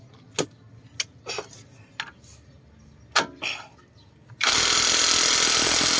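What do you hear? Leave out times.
Metal tools clinking and knocking now and then.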